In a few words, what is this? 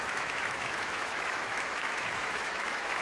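audience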